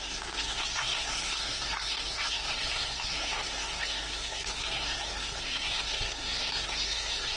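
Chicken pieces frying in oil in a frying pan: a steady sizzle with many small crackles and spits.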